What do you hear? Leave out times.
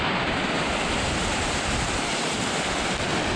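Small surf breaking and washing along a shallow beach, with wind buffeting the microphone.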